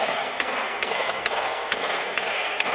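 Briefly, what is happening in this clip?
Hammer blows on the bent sheet-metal front wing of a Honda Civic, beating the crash-damaged panel back into shape.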